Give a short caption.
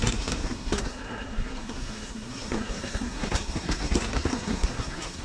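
Mountain bike ridden over rocky singletrack, heard on an action camera: wind rumbling on the microphone and tyres rolling on dirt and rock, with frequent sharp knocks and rattles from the bike over bumps.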